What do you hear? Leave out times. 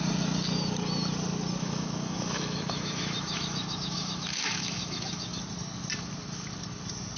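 A motor vehicle passes along the road.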